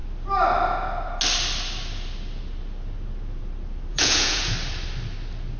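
A kendo shout (kiai), then a sharp crack of a bamboo shinai strike ringing in the hall; a second, louder crack comes about four seconds in.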